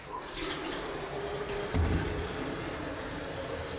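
Water running from a kitchen tap into a plastic electric kettle as it fills, with a single thump about halfway through.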